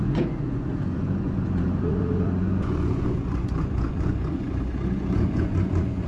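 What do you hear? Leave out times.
Backhoe loader's diesel engine running under load.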